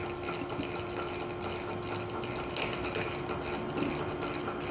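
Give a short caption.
A small brass model electric motor starts up and settles into a steady whine. It drives a belt-driven model eccentric press whose mechanism runs with a light, even clatter.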